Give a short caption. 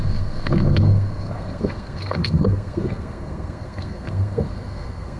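Small inflatable boat drifting with its motor off: irregular soft low thumps and a few sharper knocks, from water lapping at the hull and hands working the fishing tackle. A faint steady high whine sits underneath.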